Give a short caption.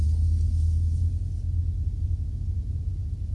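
Steady low rumble inside the cabin of a Mercedes-Benz G-Class crawling along a rough off-road track: engine and drivetrain drone with tyre noise.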